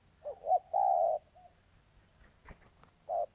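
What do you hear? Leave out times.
Spotted doves giving rapid, repeated short coos in a territorial confrontation between a caged decoy dove and a wild dove eager to fight.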